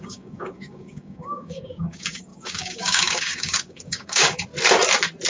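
Trading-card pack wrapper being torn open and crinkled by hand in two loud rips, the second about a second and a half after the first, after a few small clicks of cards being handled.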